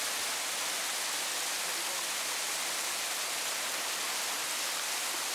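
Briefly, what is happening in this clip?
Whitewater rapids rushing over rocks: a steady, unbroken rush of water close by.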